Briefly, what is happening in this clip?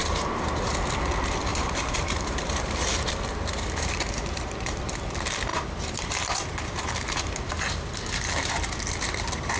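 A chocolate bar's cardboard sleeve and foil wrapper being opened by hand.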